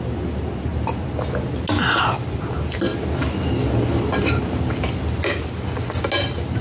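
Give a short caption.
Metal fork and knife clinking and scraping against a plate as leftover spaghetti is gathered up, in scattered sharp knocks with irregular gaps.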